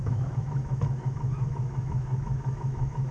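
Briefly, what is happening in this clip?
Motor of a 1/12th scale model HMCC Badger running steadily, picked up through the hull as a constant low hum.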